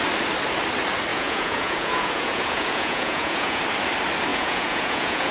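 Steady rush of falling water from the Düden Waterfall, an unbroken roar that cuts in abruptly right at the start.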